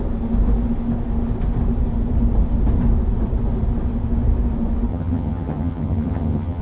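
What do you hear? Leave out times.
Narrow-gauge steam train hauled by the double Fairlie locomotive Merddin Emrys, heard from the leading coach while running along the line: a loud, steady rumble of wheels on rail with a steady hum.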